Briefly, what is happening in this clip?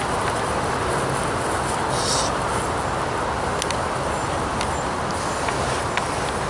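Steady outdoor background hiss, broken by sharp clicks.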